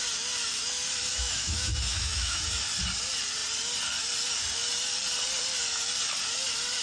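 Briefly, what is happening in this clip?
A steady mechanical whine with a hiss behind it, its pitch wavering slightly, as from a small electric motor running.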